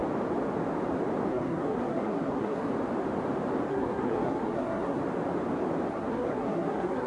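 Deep white noise for sleep: a steady, even rush weighted toward the low end with little hiss on top, never changing.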